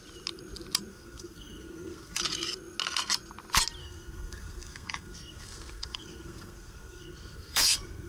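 Daniel Defense DDM4 AR-15 rifle being handled: a series of metallic clicks and clacks from its action, with the loudest, a sharp clack near the end, as the bolt carrier goes forward and closes.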